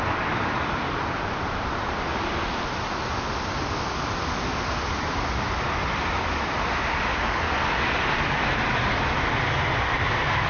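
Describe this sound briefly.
Boeing 747's four jet engines at climb power as the airliner climbs away after takeoff.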